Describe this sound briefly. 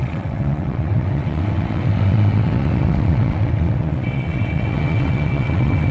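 Steady rumble of a moving vehicle heard from inside the cabin.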